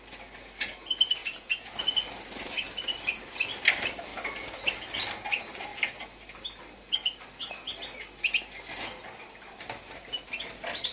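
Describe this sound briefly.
Caged finches chirping and twittering in short, scattered calls throughout, now and then louder.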